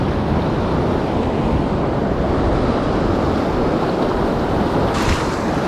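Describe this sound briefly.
Ocean surf washing and breaking, with wind buffeting the microphone.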